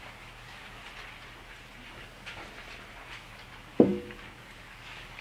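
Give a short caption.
Paper pages rustling and flicking as many people turn through their Bibles at once, a steady crackle full of small ticks.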